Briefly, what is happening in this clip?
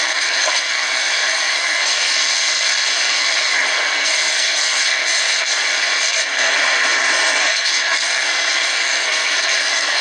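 Shortwave static and hiss from a KNSTAR RX-608ACW portable radio's speaker, with no station coming through clearly. Scattered crackles and pops run through it.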